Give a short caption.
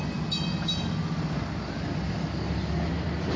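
TTC CLRV streetcar rolling through the intersection, its steel wheels rumbling and clattering on the rails.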